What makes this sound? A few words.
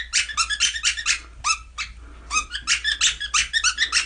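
budgie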